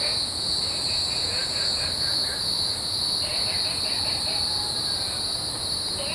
Woody House, 埔里鎮桃米里 - Cicada and frog sounds
Frogs chirping, Cicada sounds
Zoom H2n MS+XY